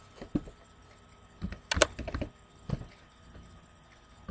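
Keys pressed on a CNC control's keyboard: a few irregular clicks, the loudest about two seconds in, as values are typed into the program.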